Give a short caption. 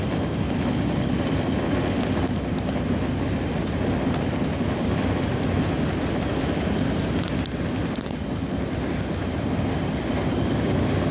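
Steady low rumble of a boat's engine with water wash, and wind on the microphone.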